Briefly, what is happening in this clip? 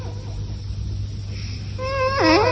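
Sleeping tabby cat snoring into a microphone.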